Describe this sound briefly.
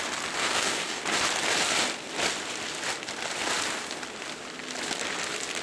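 A tarp being spread and handled.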